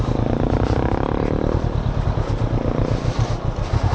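Motorcycle engine running as the bike is ridden, a loud, uneven low rumble with a stronger engine note for the first second or two.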